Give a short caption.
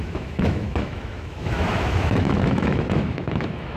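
Aerial firework shells bursting in a big display.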